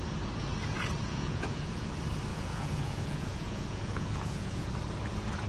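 A steady low machine hum, like a running engine, with a few faint clicks over it.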